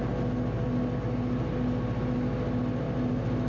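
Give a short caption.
Nohab diesel locomotive's EMD two-stroke engine running steadily under load, heard from inside the cab, with the rumble of the train running over the rails.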